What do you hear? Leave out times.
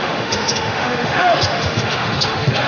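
A basketball being dribbled on a hardwood arena court, with a few short, sharp bounces over the steady murmur of the crowd.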